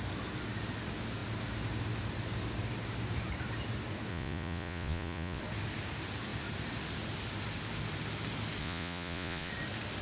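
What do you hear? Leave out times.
Insects calling: a steady, high-pitched pulsing trill.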